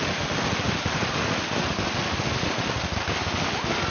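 Firecrackers going off in the street: dense, continuous rapid crackling and popping.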